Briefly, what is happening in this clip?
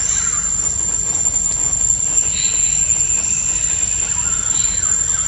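Tropical forest ambience: a steady high-pitched insect drone with scattered short bird chirps throughout, over a low steady rumble.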